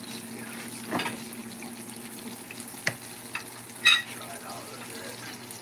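Burgers frying in a skillet with a low sizzle over a steady hum, broken by a few sharp clinks of a metal spatula on dishes. The loudest clink, with a short ring, comes about four seconds in.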